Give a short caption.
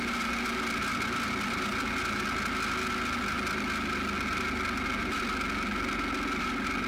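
John Deere 314 garden tractor's single-cylinder engine running steadily at an even speed, close up, with no revving.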